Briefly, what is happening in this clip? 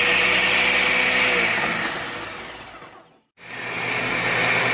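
Countertop blender with a stacked blade grinding dry peanuts for homemade peanut butter, the motor running at full speed under a crumbly load that has not yet turned to paste.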